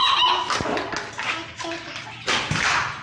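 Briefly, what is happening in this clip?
Roosters crowing and chickens clucking in small pens.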